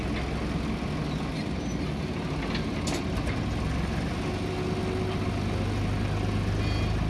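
Diesel engines of a Swaraj farm tractor and a JCB backhoe loader running steadily at close range, with a low hum whose deeper note strengthens over the last few seconds as the tractor and trailer move up. A few brief clicks or clanks come about three seconds in.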